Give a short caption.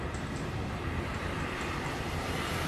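Twin jet engines of an Airbus A350-900 airliner running at taxi thrust as it rolls slowly past.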